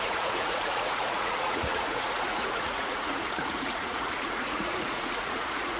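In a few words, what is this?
waterfall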